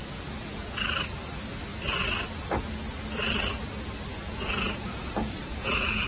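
Domestic cat purring faintly, each breath heard as a soft rasp roughly every second and a bit, with two faint clicks.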